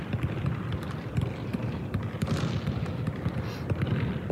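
Two soccer balls being juggled in low touches: a quick, irregular series of soft, faint thumps of ball on foot and knee.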